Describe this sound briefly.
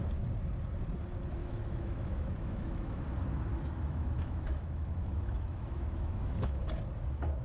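Steady low rumble of wind on the microphone and road noise from a moving bicycle, with traffic from the road alongside.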